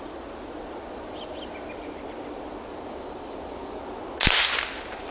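One shot from a Daisy pellet rifle converted to fire from a 9-ounce gas tank through a ball valve, shooting a pellet: a single sharp crack about four and a half seconds in, dying away within half a second. The shooter judges there is a little too much pressure in the valve for pellets.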